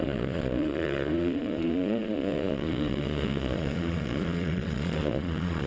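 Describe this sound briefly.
2012 Kawasaki KX250F's single-cylinder four-stroke engine run hard through a motocross lap, its pitch repeatedly rising and falling with throttle and gear changes. Other dirt bikes run close by.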